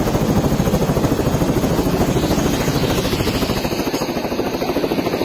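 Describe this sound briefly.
Helicopter running, its rotor blades beating in a rapid, steady rhythm.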